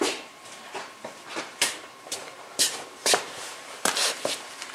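Scattered light clicks, taps and rustles from someone moving about and handling tools in a workshop, irregular and a few a second, over a faint steady hum.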